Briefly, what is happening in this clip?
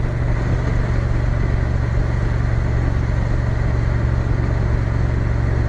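Triumph Bonneville T120's parallel-twin engine running steadily under way, over a constant rush of wind and road noise.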